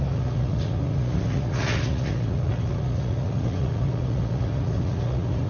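Steady low machine hum, like a projector or ventilation fan. About one and a half seconds in there is a brief scratch of a pen writing.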